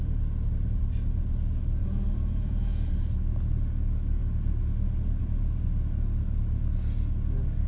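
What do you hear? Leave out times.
Car interior noise.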